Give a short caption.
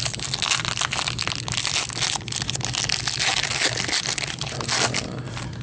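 Foil wrapper of a 2015-16 Upper Deck MVP hockey card pack crinkling and tearing as gloved hands rip it open.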